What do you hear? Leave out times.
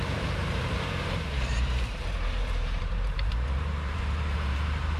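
John Deere 3650's 5.9-litre six-cylinder diesel running under load as it pulls a five-furrow reversible plough through the soil. Its low note shifts several times as the load changes.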